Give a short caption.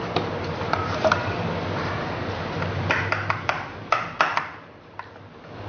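A hand pressing and working a sticky lump of cooked sugar syrup in a non-stick frying pan: soft rubbing and squishing.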